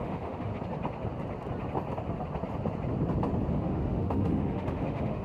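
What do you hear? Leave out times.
Coaches of a steam-hauled narrow-gauge train running along the track, a steady rumble of wheels on rail with clickety-clack over the rail joints, heard through an open carriage window.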